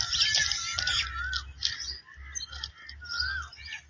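Birds chirping, with a few crunching footsteps on railway track gravel ballast in the first second.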